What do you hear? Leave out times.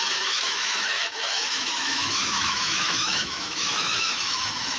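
Scalextric slot car running laps on its plastic track: the small electric motor whines, rising in pitch again and again as it speeds up along the track, with a few clicks.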